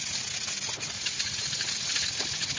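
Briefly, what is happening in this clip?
Aerosol spray paint can spraying a first coat onto a motorcycle fuel tank: a steady hiss, held without a break, with faint small ticks in it.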